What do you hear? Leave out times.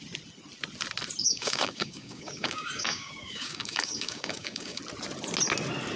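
Irregular sharp snaps and crackles of dry twigs, leaf litter and stones being handled at the base of a shrub, with a bird chirping now and then in the background.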